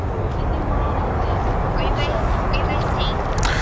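Steady outdoor background noise picked up by a live field microphone: an even low rumble and hiss with no rhythm, with a few faint distant voices in the second half.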